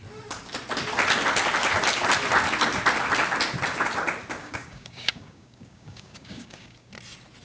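Audience applauding in a small lecture hall. The clapping builds about a second in and dies away by about five seconds in, with a single knock just after.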